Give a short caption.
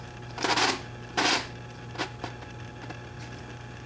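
Faces of a 3D-printed face-turning icosahedron twisty puzzle being turned by hand, the plastic pieces clacking and scraping. The turns come in runs of several quick clacks with pauses between.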